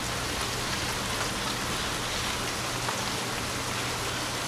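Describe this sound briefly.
Moderate rain falling on tree leaves.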